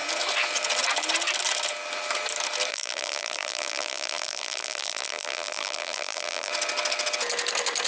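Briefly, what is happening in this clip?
Ratchet wrench clicking rapidly as the cylinder head nuts of a Yamaha DT100 two-stroke engine are loosened, with small metal clinks of the nuts and tools.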